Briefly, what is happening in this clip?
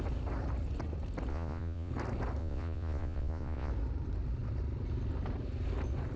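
Off-road motorbike's engine running steadily as it rides a rough stony track, with frequent short knocks and rattles.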